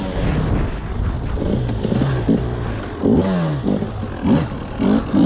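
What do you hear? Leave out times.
KTM EXC enduro motorcycle engine revving up and down with the throttle, its pitch rising and falling again and again, with frequent knocks mixed in.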